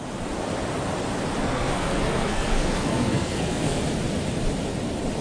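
Small waves washing up on a sandy beach, a steady hiss of surf. It fades back in from a brief drop in level at the very start.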